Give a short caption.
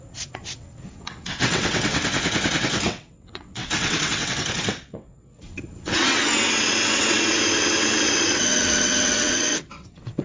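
A power tool's motor running in several bursts.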